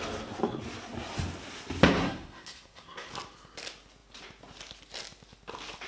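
Objects being handled and set down on a wooden table: several knocks, the loudest about two seconds in, followed by lighter clicks and soft rustling of packaging.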